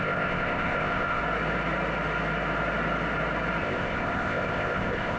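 Steady static hiss from a Galaxy DX 959 CB radio's speaker, with the squelch open on 27.285 MHz between transmissions.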